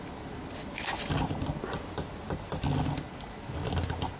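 Irregular light clicks and a few soft knocks from a camera and its mount being handled and re-aimed.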